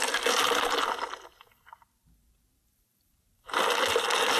Fast Food Soda - Ice rattling, sloshing, sipping, straw squeaks, drinking
Recorded my fast food soda pop. Included the ice rattling in the cup, ice sloshing in the liquid, shaking the cup, pulling the straw up and down, sipping the soda and that empty soda sucking sound.
Recorded in my sound booth with a Neumann TLM 103.
ice, plastic-straw, coke, ice-rattle, swallow, iced-drink, pop, soda, drink, slurping, carbonated, sip